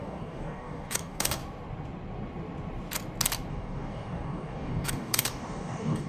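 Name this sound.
click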